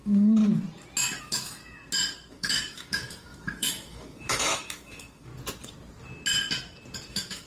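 Metal spoon and fork clinking and scraping against a dinner plate while eating: about a dozen sharp, ringing clinks at an irregular pace, the loudest about a second in and about two-thirds of the way through. A short hum of the voice comes just before the first clink.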